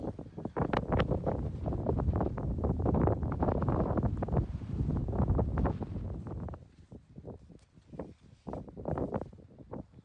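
Wind buffeting the microphone on an exposed mountain summit: a loud, gusting rumble that eases off about six and a half seconds in.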